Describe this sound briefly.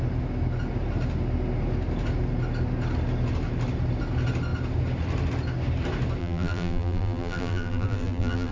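A bus heard from inside as it drives along: the engine runs steadily.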